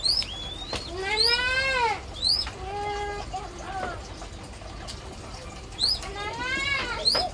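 Several birds calling: two long, arching calls about a second each, one early and one late, a short steady call in between, and short high rising chirps repeated every couple of seconds.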